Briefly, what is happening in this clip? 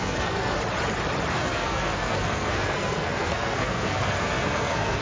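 Floodwater rushing: a swollen, muddy river in flood making a steady, loud rush.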